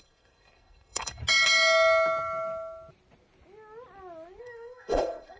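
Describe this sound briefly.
High, drawn-out wavering cries.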